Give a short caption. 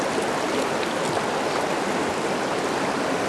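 Shallow rocky stream running over cobbles, a steady rush of water.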